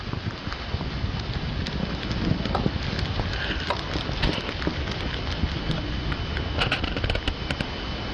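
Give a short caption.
Syrian hamster chewing a piece of bok choy, with scattered small crunching clicks that bunch up now and then, over a steady hiss and a thin high whine.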